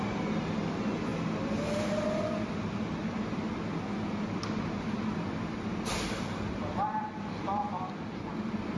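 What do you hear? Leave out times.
Kawasaki R188 subway train braking to a stop.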